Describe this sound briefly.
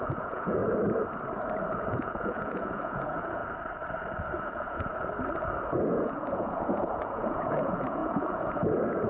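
Underwater sound picked up through the body of a waterproof Sony TX10 compact camera: a steady, muffled rush of water, broken by irregular low swishes and thumps as the camera moves through the water.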